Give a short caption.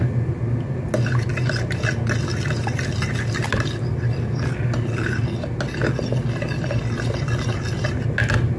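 A metal spoon stirring beaten eggs and a seasoned dashi-soy liquid in a bowl, scraping and clinking against the sides.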